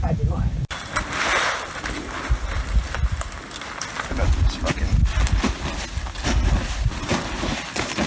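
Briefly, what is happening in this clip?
Irregular thumps and knocks from a ladder treestand being handled, with boots crunching and stepping in deep snow.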